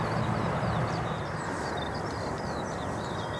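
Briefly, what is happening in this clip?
Airbus A380's jet engines running at taxi thrust: a steady rumble with a thin high whine.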